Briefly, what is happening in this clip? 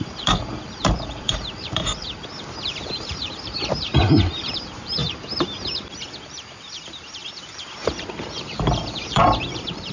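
A brood of young chicks peeping continuously in many short, high chirps, with sharp knocks now and then.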